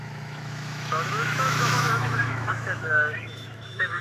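A motor vehicle passing on the road, its low engine drone and tyre noise swelling to a peak about two seconds in and then fading, with a man's voice over it.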